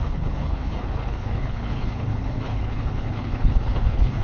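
A Boeing 777 Freighter's two GE90-110B1L turbofan engines at takeoff power during the takeoff roll: a steady, deep rumble.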